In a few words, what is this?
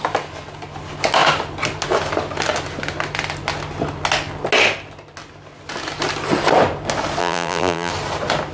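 plastic packaging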